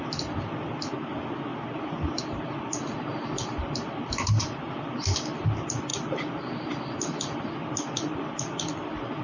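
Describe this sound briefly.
Irregular, scattered clicks of a computer keyboard and mouse being worked, over a steady background hiss.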